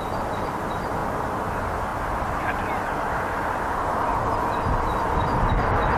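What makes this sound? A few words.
traffic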